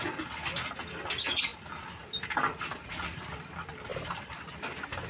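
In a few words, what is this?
lovebird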